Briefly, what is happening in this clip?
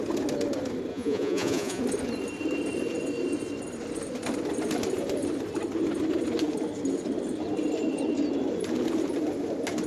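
A flock of domestic pigeons cooing together, many overlapping coos blending into one continuous low sound. Short clicks and taps are scattered through it.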